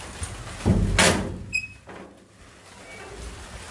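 Sliding barrel bolt on a sheet-metal door drawn back and the door pushed open, making one loud clatter about a second in, followed by a brief metallic ring.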